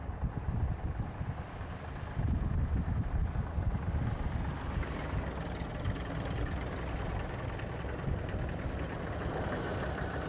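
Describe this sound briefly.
Engines of old farm tractors running as they drive past one after another.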